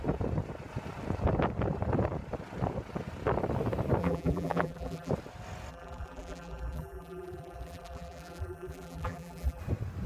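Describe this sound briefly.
Tractor diesel engine running while its rear hydraulic tipping bucket tilts and dumps a load of soil.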